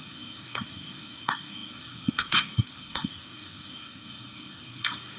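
Computer mouse clicking: about eight short, faint clicks, spaced unevenly, with a quick group of three about two and a half seconds in and a single click after a pause near the end.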